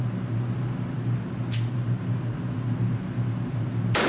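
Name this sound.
shotgun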